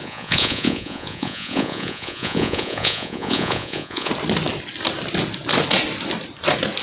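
Footsteps of people walking through a stone railway tunnel: irregular scuffs and taps, several a second, with some echo.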